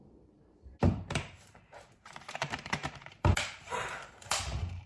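Phone being handled and set in place close to its microphone: a run of taps and knocks starting about a second in, the loudest about three and a half seconds in.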